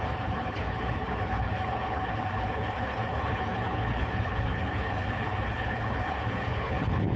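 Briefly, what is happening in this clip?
Ribbon blender running with an empty trough: the electric motor and gearbox turning the ribbon agitator make a steady mechanical drone with a constant whine.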